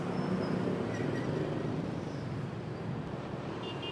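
Steady road traffic noise that swells slightly as a vehicle goes by in the first couple of seconds.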